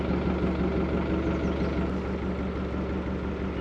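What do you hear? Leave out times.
Narrowboat engine running steadily under way, a constant even drone.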